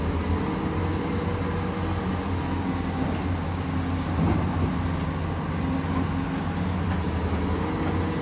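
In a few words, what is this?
excavator engine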